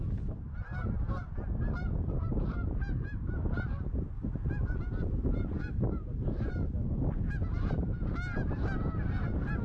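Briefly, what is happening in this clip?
A flock of geese honking, many calls overlapping without a break, over heavy wind noise on the microphone.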